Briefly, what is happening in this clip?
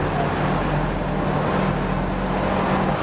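Tango Railway Ao-Matsu diesel railcar idling at the platform.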